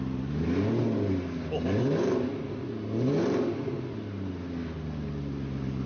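V12 engine of a BMW Alpina 7 Series (E38) with quad exhaust, just cold-started, revved in three short blips that each rise and fall, then settling back to a steady idle.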